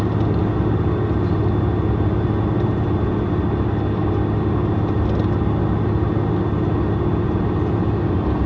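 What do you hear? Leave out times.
Iveco Tector 6 six-cylinder diesel engine of an Iveco Midirider bus running steadily at a constant engine speed.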